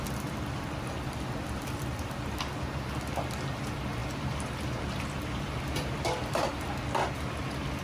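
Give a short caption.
Chicken pieces in an egg and potato-starch coating deep-frying in a large wok of hot oil: a steady sizzle over a low hum.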